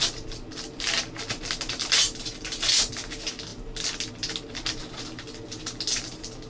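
Foil wrapper of a trading card pack crinkling and tearing as it is pulled open by hand: a run of crackles, with two louder rips about two and three seconds in.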